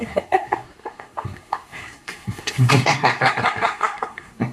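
A woman and a man laughing hard together, in quick loud bursts that peak past the middle, while they play with a small dog.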